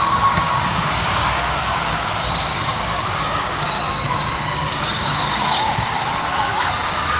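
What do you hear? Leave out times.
Echoing din of a busy volleyball tournament gym during a rally: volleyballs being hit and bouncing off the hardwood court.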